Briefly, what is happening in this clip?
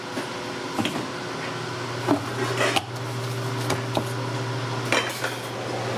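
Round aluminium dough pans clanking and knocking as they are handled and stacked on a stainless steel table, over a steady low machine hum.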